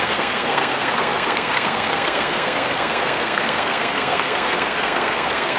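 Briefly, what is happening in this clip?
Steady rushing of running water, an even hiss with no pauses.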